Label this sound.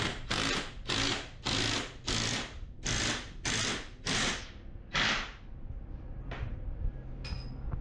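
impact driver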